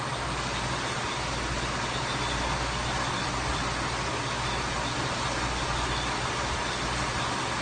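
Steady low hum of aquarium filtration running, with an even hiss over it and no changes.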